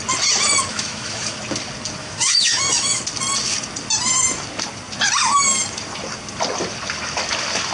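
A dog whining in about half a dozen short, high-pitched whines with falling pitch, the loudest about two and a half and five and a half seconds in.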